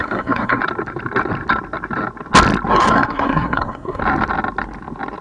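Hang glider's control-bar wheels rolling and rattling over rough dirt and gravel, with two loud thumps about two and two and a half seconds in as the glider comes to rest and the pilot's harness drops to the ground. The rattling then dies away.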